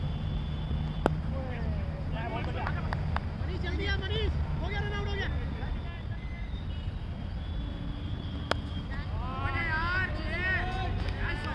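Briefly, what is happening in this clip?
Open-air cricket ground with a steady low rumble.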